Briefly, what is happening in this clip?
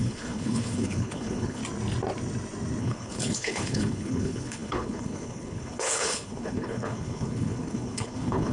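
Drained raw rice being tipped from a plastic colander into a pot of boiling water, with splashing and bubbling water.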